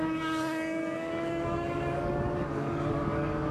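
Vehicle engine running steadily at highway cruising speed, an even hum whose pitch drifts slightly up and back down, with a brief whoosh of noise about half a second in.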